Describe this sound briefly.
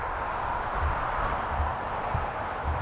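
Steady rush of highway traffic going by, with gusts of low rumble from wind on the microphone.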